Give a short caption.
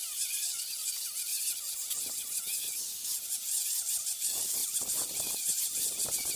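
Handheld electric disc sander running steadily as its sanding pad is worked across hardwood slats.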